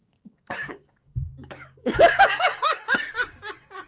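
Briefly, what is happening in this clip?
A man coughing and choking after a gulp of beer went down the wrong pipe.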